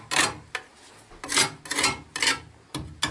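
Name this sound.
scraper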